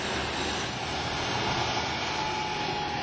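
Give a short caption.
Diesel railcar engines running at a station as an ALn 668 diesel railcar pulls in alongside a standing Stadler GTW diesel unit, a steady engine drone.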